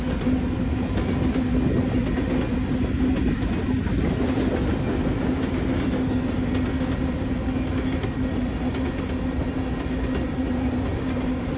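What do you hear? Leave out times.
Freight train of covered grain hopper cars rolling past close by.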